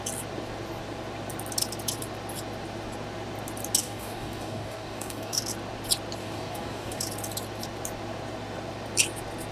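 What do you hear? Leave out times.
X-Acto knife blade shaving the wood off a graphite pencil, pushed along by the thumb while the pencil is turned: short, irregular scraping strokes one after another, over a steady low hum.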